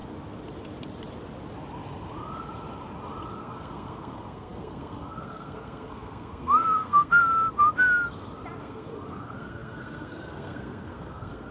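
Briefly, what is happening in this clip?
A distant emergency-vehicle siren wailing in slow, repeated rising sweeps over steady outdoor noise.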